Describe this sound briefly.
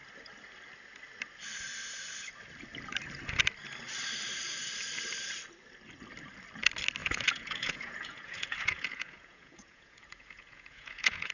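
Scuba diver's regulator breathing underwater: a hissing inhale through the regulator alternating with a gurgling rush of exhaled bubbles, over several breaths.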